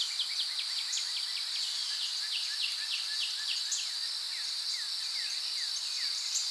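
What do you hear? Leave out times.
Outdoor ambience: a steady high-pitched insect drone, with frequent runs of quick falling chirps from birds.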